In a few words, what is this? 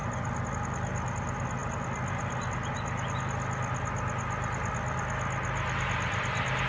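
train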